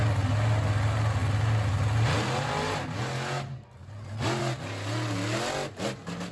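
Monster truck engines running loud and steady at the start line, then revving hard, the pitch climbing and falling several times as a truck launches off the line and lifts its front wheels.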